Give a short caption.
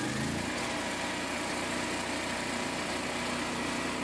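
Miller Trailblazer 302 welder-generator's engine cold-starting. It catches, revs up to its high speed of about 3800 RPM and runs loud and steady.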